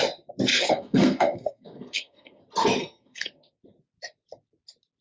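Short wordless sounds from a person's voice, like coughs or throat clearing. They come as a quick cluster in the first second and a half, with another about three seconds in and a few faint ones after.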